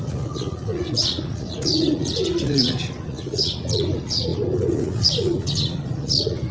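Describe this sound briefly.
Pigeons cooing, low warbling calls recurring.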